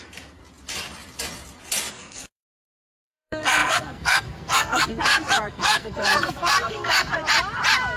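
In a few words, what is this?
parrot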